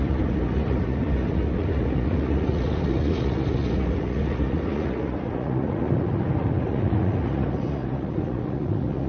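Automatic tunnel car wash heard from inside the car's cabin: cloth brushes scrubbing across the windshield and body under water spray and foam, a steady, dense, low-pitched noise.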